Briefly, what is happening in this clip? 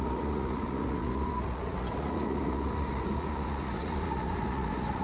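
Rental go-kart engine heard from the driver's seat.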